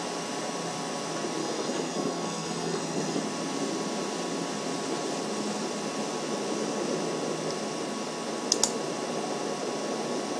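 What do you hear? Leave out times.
Steady hiss with a constant electrical hum from the live nest-cam's outdoor microphone.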